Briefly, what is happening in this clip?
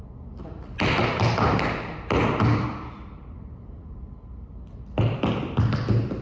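Tap shoes striking a studio floor in quick runs of sharp taps.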